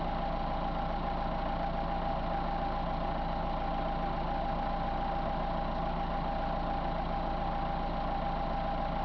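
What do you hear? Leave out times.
John Deere 4045T four-cylinder turbocharged diesel engine idling at a steady, unchanging speed, with a steady high tone above the engine note.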